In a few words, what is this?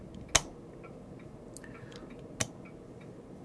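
click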